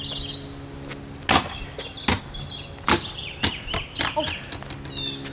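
A shaken plastic Pepsi bottle thrown down onto an asphalt driveway: one loud hard smack about a second in, then several smaller bounces coming quicker and fading.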